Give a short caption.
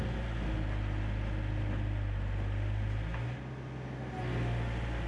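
Yanmar B37 mini excavator's diesel engine running under hydraulic load, its note dropping and picking up several times as the boom and bucket are worked. Clunks and scrapes of the steel bucket digging into dirt and stones come through.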